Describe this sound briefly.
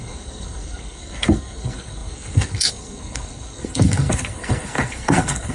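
Dogs panting while they play.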